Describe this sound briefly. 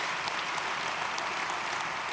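An audience applauding: a steady wash of many hands clapping that keeps up at an even level throughout.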